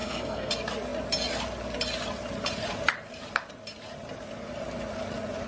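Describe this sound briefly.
Mutton karahi boiling hard in an open karahi, the broth bubbling and popping steadily as its water cooks off.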